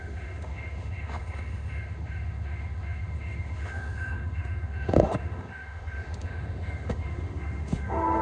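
Railroad grade-crossing bell ringing over a low rumble as the gates lower. About eight seconds in, the oncoming Amtrak locomotive's multi-chime air horn starts sounding, loud and steady. A single sharp knock comes about halfway through.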